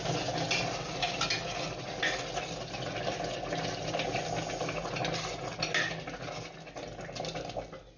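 Boiling water poured into a hot steel pressure cooker of sautéed vegetables, rice and dal, sizzling and bubbling as it hits the pot, while a spoon stirring the mix clinks against the steel a few times, once sharply about five and a half seconds in. The sizzle dies down over the last couple of seconds.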